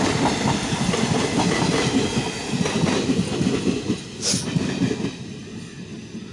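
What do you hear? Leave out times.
A diesel-hauled passenger train passes at speed without stopping: the locomotive and coach wheels roll by with rapid clickety-clack over the rail joints.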